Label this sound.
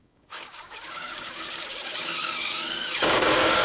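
power tool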